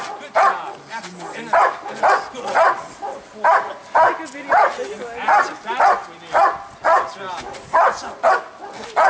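German Shepherd barking repeatedly, about two barks a second, as it is held back on a leash and worked up against a decoy's bite sleeve in protection training.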